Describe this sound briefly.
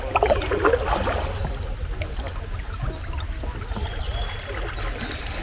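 Kayak paddle strokes dipping into and splashing the river water.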